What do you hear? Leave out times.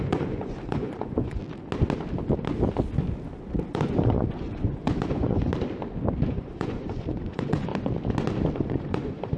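Fireworks display.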